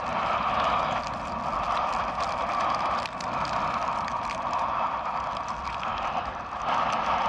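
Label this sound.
wind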